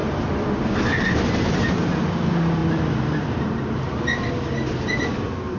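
Interior drive sound of a 2009 MAN Lion's Classic city bus under way: its MAN E2876 CNG engine running with the whine of the ZF Ecomat 6HP504C automatic gearbox, swelling about half a second in and easing off toward the end, heard from inside the passenger cabin.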